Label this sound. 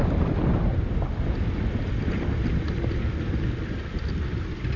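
wind noise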